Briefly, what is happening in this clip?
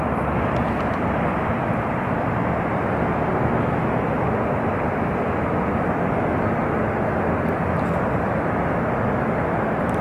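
Steady outdoor rumble of a distant engine.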